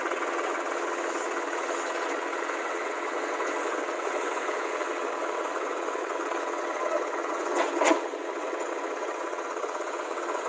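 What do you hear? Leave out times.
Swaraj 744 tractor's three-cylinder diesel engine running under way with a rapid, even chatter, pulling a loaded-down empty trolley across rough ground.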